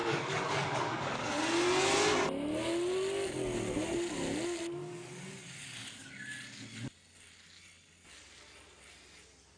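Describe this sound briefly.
Ford Mustang drift car's engine revving up and down with tyre squeal and burnout noise, in several passes with abrupt cuts between them.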